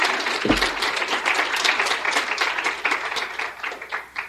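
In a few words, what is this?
applause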